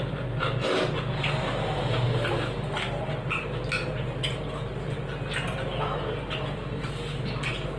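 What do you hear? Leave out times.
Eating by hand from steel plates: wet squishing of rice and curry mixed with the fingers, and chewing.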